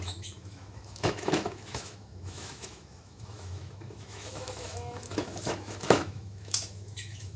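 Cardboard toy box being handled: scattered knocks, taps and rustles as it is turned over and set down on a tiled floor, the sharpest knock about six seconds in.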